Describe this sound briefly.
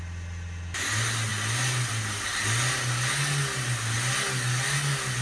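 Renault Trafic 1.6 dCi four-cylinder diesel engine held at about 3,000 rpm to clear its freshly cleaned DPF. It runs steadily as heard from the cab.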